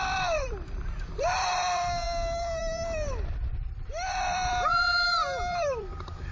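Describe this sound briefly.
Riders on a reverse-bungee slingshot ride screaming as they are flung and bounced, a long string of high-pitched screams one after another with short breaks between, over a steady low wind rumble on the microphone.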